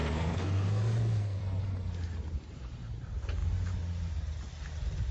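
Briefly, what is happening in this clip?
Mahindra Thar's engine revving as the SUV accelerates and drifts across loose dirt.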